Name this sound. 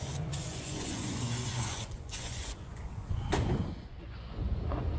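air blow gun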